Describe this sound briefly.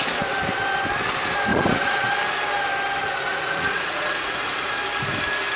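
Doosan DX140W wheeled excavator at work: its engine runs steadily with a high, even tone over it. A few sharp knocks come as the bucket digs.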